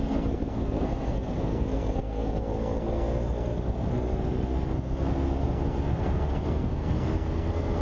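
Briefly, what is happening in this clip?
Kawasaki Ninja parallel-twin sportbike riding at road speed, heard from a helmet camera, with loud wind rush over the microphone covering much of the engine.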